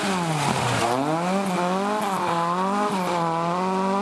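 Mk1 Ford Escort rally car's engine revving hard as it slides through a gravel corner and pulls away. The engine note dips about a second in, then climbs and holds high with a wavering pitch, over a hiss of tyres on loose gravel.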